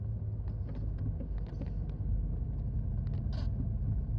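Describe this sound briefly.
Road vehicle driving along: a steady low engine and road drone.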